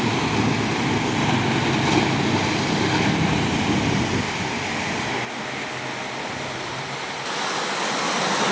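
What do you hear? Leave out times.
Ocean inlet ambience: a steady wash of moving water and wind on the microphone.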